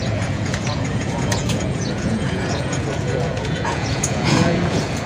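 Steady background noise with people's voices and scattered light clicks, a little louder about four seconds in; no distinct engine or exhaust sound stands out.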